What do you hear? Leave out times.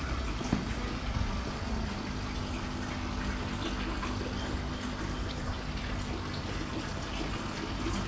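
Water running and splashing steadily into a fish pond, a continuous gushing, with a low steady hum underneath.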